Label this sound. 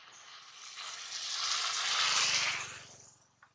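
vehicle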